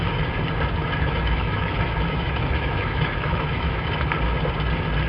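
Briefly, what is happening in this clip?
Steady low hum with a hiss.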